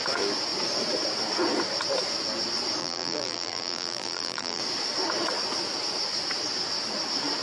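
Steady high-pitched drone of insects, with a few faint scattered clicks.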